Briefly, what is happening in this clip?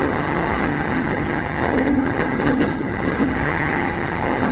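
Meitetsu 1000 series motor car Mo 1066 running at speed, heard from inside the car: a steady rumble of wheels on rail under a constant hum, with a few brief rattles and swells.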